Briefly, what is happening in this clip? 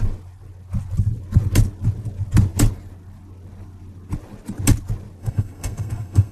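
Typing on a computer keyboard.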